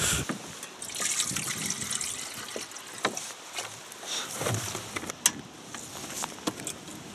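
Water poured from a large plastic bottle into a metal kettle, trickling and splashing for about four seconds, followed by a few sharp clicks and knocks of handling.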